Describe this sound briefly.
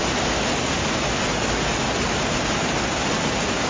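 Water rushing steadily over a river weir, a constant, even rush.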